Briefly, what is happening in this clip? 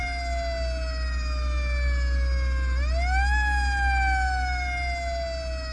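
Fire engine siren, wound up again and again: each time the pitch rises quickly.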